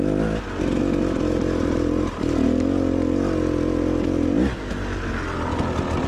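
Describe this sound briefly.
Two-stroke KTM enduro dirt bike engine being ridden, its revs rising and falling again and again through the throttle and gear changes.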